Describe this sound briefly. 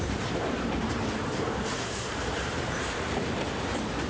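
Double-stack intermodal well cars rolling slowly past on jointed track: steady wheel-and-rail rumble and clatter, with a few brief high squeals from the wheels.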